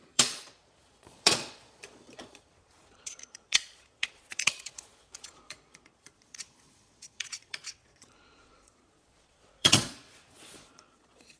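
Metal hand tools and fasteners clinking and clanking during engine teardown, as sockets are swapped and bolts are worked loose. The sharp knocks are irregular, about five loud ones with the loudest about nine and a half seconds in, with runs of lighter ticks between.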